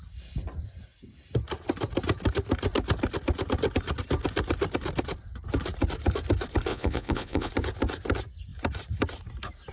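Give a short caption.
Cucumbers being slid back and forth over a plastic mandoline slicer into a stainless steel bowl.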